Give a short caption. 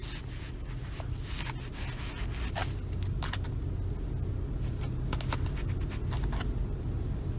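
White plastic knife scraping and cutting through cornbread in a plastic tray.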